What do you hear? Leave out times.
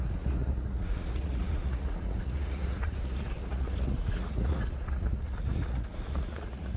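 Wind buffeting the microphone of a mountain bike's action camera while riding along a dirt and gravel singletrack, with tyre rumble and small knocks and rattles from the bike.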